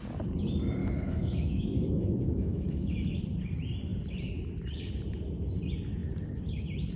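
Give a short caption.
Woodland ambience.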